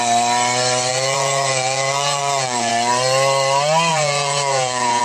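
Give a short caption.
Two-stroke petrol chainsaw running loud under load, cutting a tree. Its engine note dips and rises again and again as the chain bites into the wood.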